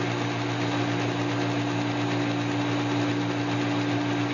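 Belt grinder running steadily with a medium Scotch-Brite belt, a constant motor hum under an even hiss, as a 5160 steel knife blade is smoothed on it to knock down sharp edges before heat treat.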